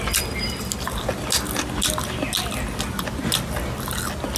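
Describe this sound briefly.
Close-up sounds of a person eating rice and curry by hand: chewing with many short, sharp, wet mouth clicks and smacks.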